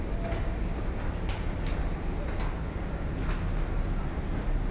Taoyuan Station - Underpass
walking in the Underpass, Zoom H4n + Soundman OKM II